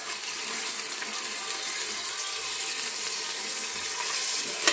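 Chopped onions browning in hot oil in a steel pot, with a steady sizzling hiss. A sharp click comes near the end.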